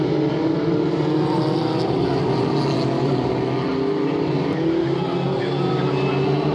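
A pack of Formula Ford single-seaters racing past, their 1600 cc Ford Kent four-cylinder engines heard together. Several engine notes overlap and rise and fall in pitch as the cars lift off and accelerate through the corner.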